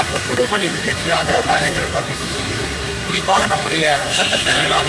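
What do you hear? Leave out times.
A man speaking at a street press briefing, with a steady hum of road traffic behind his voice.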